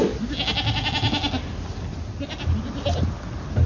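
A goat bleating once, a high quavering call about a second long, followed by a shorter, fainter call about three seconds in.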